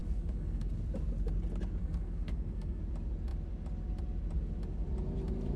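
Mercedes SL63 AMG's 6.3-litre V8 idling at a standstill, with scattered light clicks and knocks from inside the cabin.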